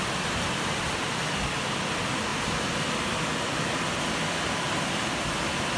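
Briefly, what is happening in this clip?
Dryer blowers of a WashTec SoftWash rollover car wash running, a steady rushing air noise as the gantry travels along the car.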